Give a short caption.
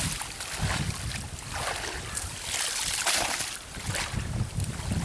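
Water splashing several times as a fishing net holding fish is dragged and lifted out of the water by hand, over a steady rumble of wind on the microphone.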